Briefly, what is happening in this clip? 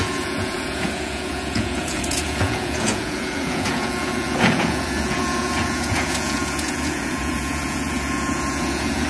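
Komatsu PC195 hydraulic excavator's diesel engine running steadily under load as it digs and clears brush, with scattered sharp knocks from the bucket working the ground and debris.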